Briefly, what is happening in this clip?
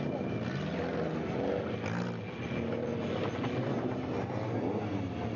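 Several 1400–1799 cc autocross cars' petrol engines revving on a dirt track, their pitch repeatedly rising and falling as the cars accelerate and lift off, overlapping one another.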